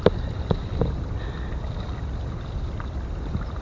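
Wind buffeting the microphone outdoors, a steady low rumble, with a few faint clicks in the first second and one more near the end.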